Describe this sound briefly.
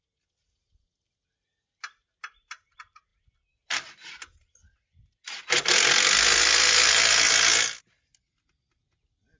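Fastening work on the trailer tongue's battery tray and spare-tire hoist mount.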